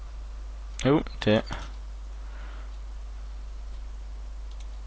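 A few faint, scattered clicks of a computer mouse over a low, steady hum.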